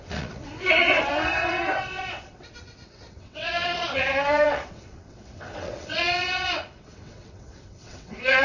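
Goats bleating repeatedly: four or five loud, wavering bleats, each up to about a second and a half long, coming every two to three seconds.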